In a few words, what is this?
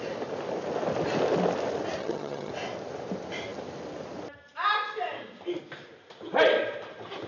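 rain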